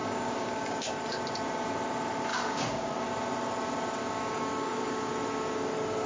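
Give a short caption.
Bridgeport Powerpath 15 CNC lathe switched on and idling with the spindle stopped: a steady machine hum made of several steady tones, which shift slightly in pitch a couple of times. A few light clicks come through at scattered moments.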